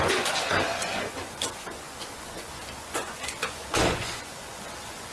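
A few light, sharp clicks or knocks over a quiet background: two about half a second apart near the start, then a louder one about three and a half seconds in.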